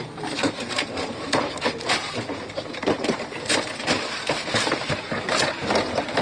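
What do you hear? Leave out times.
Irregular taps, knocks and rustles of a cardboard toy box being lifted and handled among other boxed stock.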